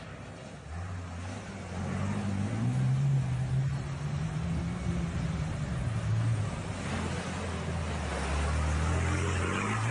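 A snorkelled 4x4 ute's engine pulls steadily through a flooded creek crossing, with water rushing and splashing around the wheels. Both get louder as it passes close by near the end.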